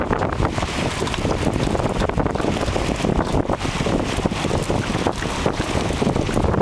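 Wind buffeting the microphone in gusts over the rush of water along a small sailboat's hull as it sails fast in a stiff breeze.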